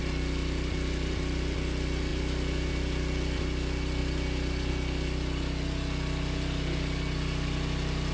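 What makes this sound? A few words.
diesel generator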